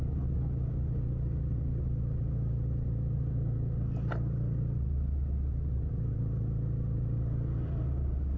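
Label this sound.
motorcycle engine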